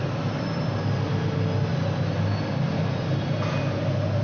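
Steady low hum over a faint hiss, with two faint ticks near the end.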